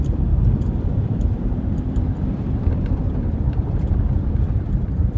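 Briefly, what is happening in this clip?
Inside a Ford's cabin while driving: a low engine and road hum whose pitch rises and falls a few times, with small rattling clicks throughout.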